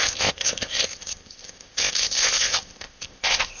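Sheets of paper and cardstock handled and slid across a table: short bursts of rustling and scraping with brief quiet gaps between.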